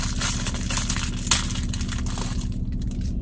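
Plastic fortune-cookie wrapper crinkling as it is torn open and handled, with one sharp snap about one and a half seconds in, over a steady low hum.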